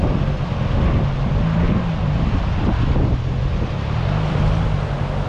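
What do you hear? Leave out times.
Trials motorcycle engine, its throttle worked up and down as the bike picks its way through a flooded stream bed, over the rush of fast-flowing water.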